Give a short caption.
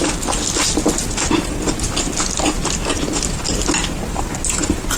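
Close-miked, quiet mouth sounds of someone eating bhatura and chickpea curry: soft, irregular chewing and smacking clicks.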